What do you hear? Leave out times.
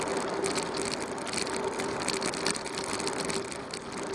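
Bicycle rolling along a rough paved road: continuous tyre and drivetrain noise with a steady hum and constant fine rattling and clicking.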